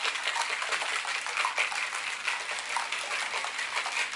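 Ice cubes rattling fast and hard inside a metal cobbler-style cocktail shaker being shaken vigorously to mix and chill the drink.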